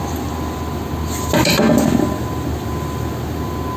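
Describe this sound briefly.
Metal clunks and clinks of old small electric motors being handled and shifted on a concrete floor.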